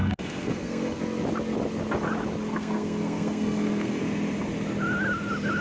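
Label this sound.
outboard motor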